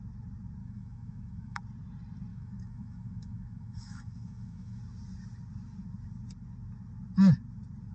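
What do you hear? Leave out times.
Low, steady rumble of a car idling, heard from inside the cabin while it sits stopped in traffic, with a few faint clicks and small knocks.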